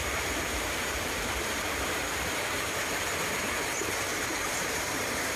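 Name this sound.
background noise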